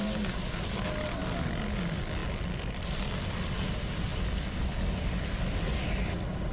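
Loud, steady noise of a propeller-driven jump plane's engine mixed with wind rushing in through the open cabin door; the high hiss thins a little near the end.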